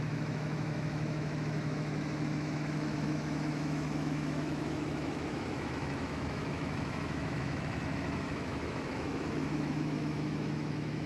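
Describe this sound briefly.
Tsuzumi TDG-250 kVA silent-type diesel generator set, its six-cylinder turbocharged diesel engine running steadily inside the soundproof canopy with a constant low hum.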